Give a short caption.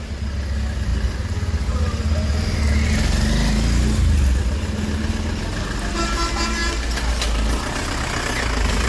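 Motorcycle on the move.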